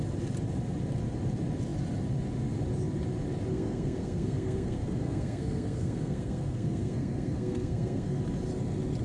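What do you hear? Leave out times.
Steady cabin roar of an Airbus A330-200 in flight, engine and airflow noise heard inside the cabin, with a faint steady whine.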